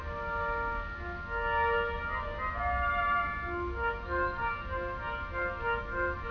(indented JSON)
{
  "title": "vianden, grand rue, fanfare from the castle",
  "date": "2011-08-09 16:24:00",
  "description": "In the morning time. Walking up the cobblestone street at the medieval festival weekend of the town. The fanfare sound coming from the caste.\nVianden, Hauptstraße, Fanfare vom Schloss\nMorgens. Auf dem Weg hinauf zum Mittelalterfestival der Stadt. Die Fanfare erklingt aus dem Schloss.\nVianden, rue principale, fanfare du château\nLe matin. En chemin vers le festival médiéval de la ville. Le son de la fanfare en provenance du château.\nProject - Klangraum Our - topographic field recordings, sound objects and social ambiences",
  "latitude": "49.93",
  "longitude": "6.20",
  "timezone": "Europe/Luxembourg"
}